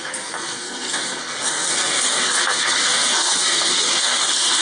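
Raw beef sizzling as it is laid into a hot cast iron skillet on a gas burner, searing. The sizzle grows louder about one and a half seconds in as more meat goes into the pan.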